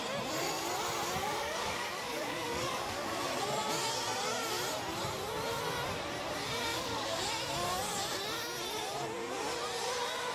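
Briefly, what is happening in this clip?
Several radio-controlled off-road race truck engines running at high revs together, a shrill whine whose pitch keeps rising and falling as they accelerate and brake around the track.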